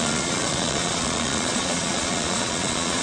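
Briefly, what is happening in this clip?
Countertop blender running steadily on its puree setting, blending chopped peppers and greens into sofrito.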